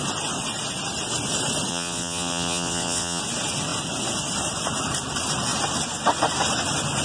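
A hose's coil-gun nozzle sprays a steady jet of water onto the fins of a rooftop unit's dirty evaporator coil. This is the pre-rinse before the coil cleaner goes on.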